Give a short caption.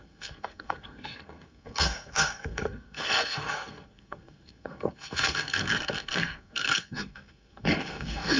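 Small wooden card-case parts handled and test-fitted on a wooden workbench.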